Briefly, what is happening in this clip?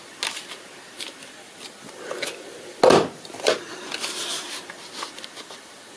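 Envelope punch board punching notches in patterned paper.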